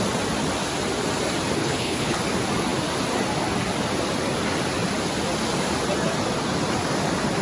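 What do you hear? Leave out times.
Steady rush of hot-spring water pouring down the travertine terrace cascades, with bathers' voices mixed in.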